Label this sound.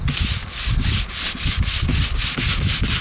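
paper rubbing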